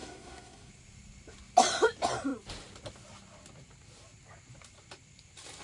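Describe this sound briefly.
A small child's hand scratching and scraping in dry dirt and twigs: soft, irregular rustling.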